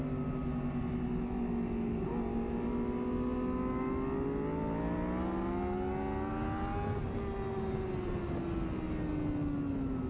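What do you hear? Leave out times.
2009 Kawasaki ZX-6R's inline-four engine heard onboard at speed on track.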